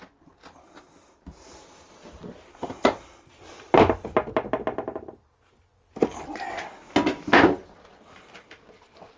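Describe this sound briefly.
Scattered knocks, taps and scrapes as shims are worked in under the edge of a shower base to hold it up level.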